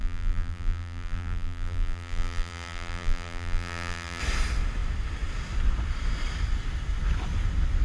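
Wind buffeting the microphone over surf washing against a rocky shore. A wave breaks against the rocks below, swelling into a loud rush of white water about three to five seconds in.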